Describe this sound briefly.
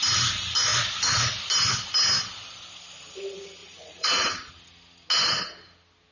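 Angle grinder on steel, its steady noise dying away, with about ten sharp metallic clanks that ring briefly.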